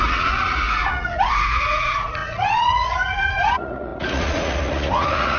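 A woman screaming in fright: repeated long shrieks that rise, hold and fall, some overlapping, broken briefly about four seconds in.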